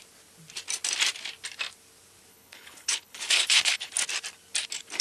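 Loose plastic Lego bricks clicking and rattling faintly as a hand rummages through a pile of pieces on a wooden tabletop. The clicks come in clusters, about a second in, most busily three to four seconds in, and again near the end.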